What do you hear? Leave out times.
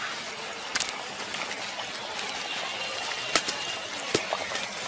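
Sweet potato pithas deep-frying in hot oil in a clay kadai: a steady sizzle with occasional sharp crackles.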